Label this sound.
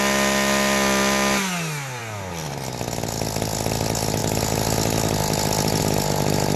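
brush cutter engine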